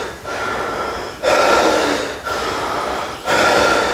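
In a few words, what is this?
breathing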